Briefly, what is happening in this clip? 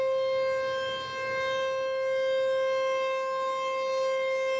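American Signal T-135 rotating warning siren sounding its alert signal: one steady, unwavering tone with strong overtones, swelling and fading slowly as the horn turns toward and away.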